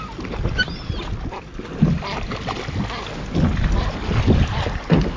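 Wind buffeting the microphone and water lapping against a small boat's hull in uneven low surges, with a few faint high gull cries about a second in.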